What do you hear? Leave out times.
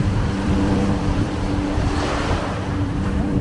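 Small waves washing up on the beach with wind buffeting the microphone.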